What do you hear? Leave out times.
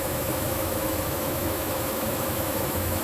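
A steady machine hum with a constant buzzing tone and a high hiss, unchanging throughout.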